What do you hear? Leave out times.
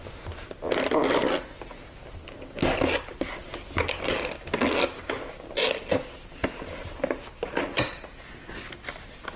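A cardboard collectible-figure box being handled and opened by hand: scattered sharp clicks, taps and scraping of the card flaps, with short rustling stretches.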